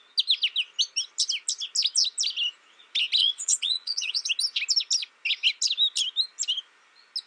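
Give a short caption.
American goldfinch singing: quick, high twittering chirps strung into long phrases, with short pauses between them.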